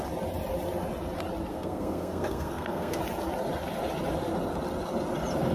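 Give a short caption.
Kubota combine harvester running steadily while cutting rice.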